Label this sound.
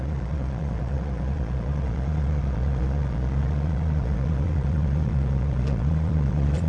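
truck engine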